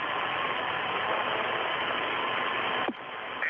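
Steady hiss of an open radio voice channel with no one speaking. Near the end it breaks off with a click and a quick falling tone.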